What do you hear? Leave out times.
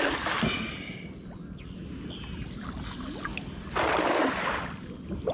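Water splashing.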